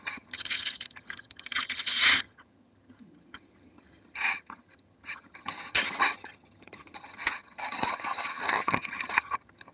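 Handling noise: irregular scrapes and rustles as a LiPo battery is pressed onto a multicopter frame and the camera is picked up, carried and set down on concrete. The loudest bursts come in the first couple of seconds.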